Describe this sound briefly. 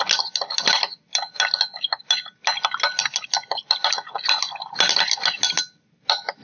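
Glass stir rod clinking rapidly and unevenly against the inside of a Pyrex glass beaker as salt is stirred into water, each tap ringing briefly.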